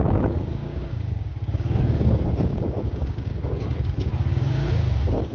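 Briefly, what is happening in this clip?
Small motorcycle engines running at idle close by, a steady low rumble, with people talking indistinctly.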